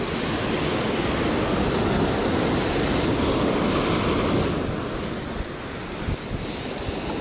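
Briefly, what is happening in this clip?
Ocean surf breaking and washing up a sandy beach: a steady rush of water noise that swells and eases.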